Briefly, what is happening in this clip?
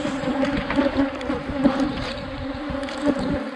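A mass of Africanized honey bees buzzing around an opened hive: a steady low hum with evenly spaced overtones, with scattered light knocks over it.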